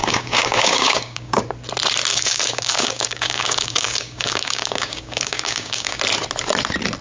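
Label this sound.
foil packet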